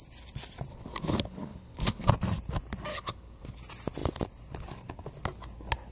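Handling noise as a phone camera is propped up on the floor: irregular rubbing, scraping and knocks close to the microphone, the loudest knock about two seconds in.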